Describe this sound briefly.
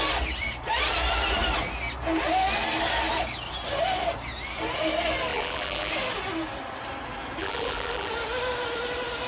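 Electric drive motor and gearbox of an RC4WD TrailFinder 2 K10 scale rock crawler whining.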